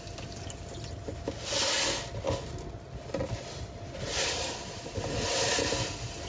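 Coarse dishwasher salt poured from a pack into the water-filled salt reservoir of a Bosch dishwasher, in three short grainy, hissing pours about one and a half, four and five and a half seconds in, with a sharp click just after the first. The salt is displacing water out of the reservoir.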